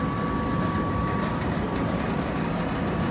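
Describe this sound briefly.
Hydraulic horizontal baler running: a steady machine hum with a few held tones, no distinct strokes or impacts.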